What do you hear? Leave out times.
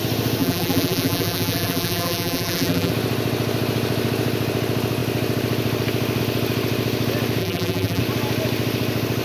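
A small engine running steadily at a constant speed, with an even, fast pulse and no change in pitch.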